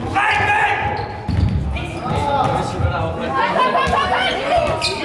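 A faustball being struck and thudding on a sports-hall floor a few times, with voices over it, in an echoing hall.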